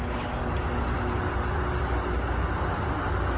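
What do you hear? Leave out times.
Rail grinder's engines running as it approaches along the track: a steady low rumble with a faint steady hum, growing louder.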